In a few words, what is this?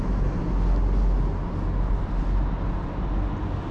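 vehicle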